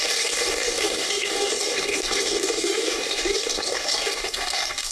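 A person urinating into a toilet bowl: a steady stream of liquid splashing into the water.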